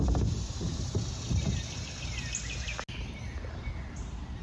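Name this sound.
thumps, bird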